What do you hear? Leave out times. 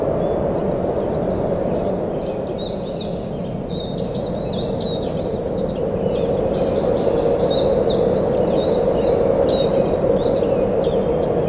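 Outdoor nature ambience.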